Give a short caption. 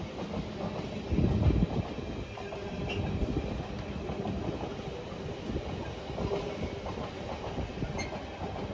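Container freight train's flat wagons rolling past close by, wheels clattering steadily over the rail joints.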